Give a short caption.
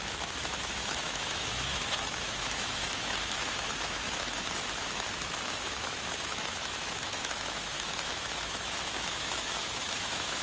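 Heavy rain falling steadily on a paved street and sidewalk, a dense, even hiss of drops splashing on wet pavement and in puddles.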